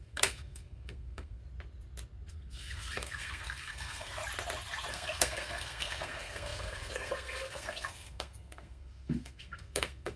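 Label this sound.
pouring water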